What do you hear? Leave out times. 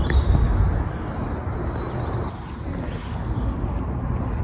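Many small songbirds chirping and singing, short rapid calls following one another throughout, over a steady low rumble of wind on the microphone.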